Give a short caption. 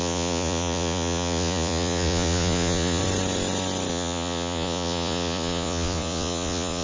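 Small air-cooled two-stroke petrol engine of a power sprayer running.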